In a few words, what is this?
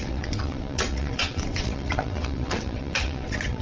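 egg cracking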